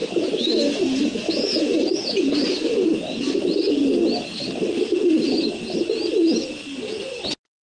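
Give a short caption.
Pigeons cooing steadily over one another, with lighter chirping calls higher up. Three brief gaps of dead silence break the sound.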